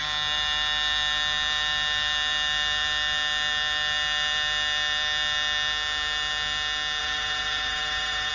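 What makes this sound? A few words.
hair clipper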